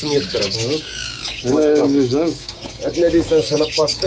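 Many caged birds chirping and squawking together, with one descending squawk about a second in.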